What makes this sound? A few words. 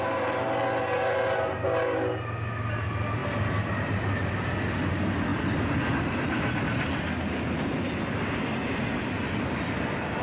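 freight train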